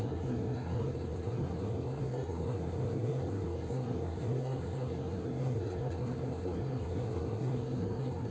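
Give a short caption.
Car driving at a steady cruising speed: an even low rumble of engine and tyres on the road, with a constant hum.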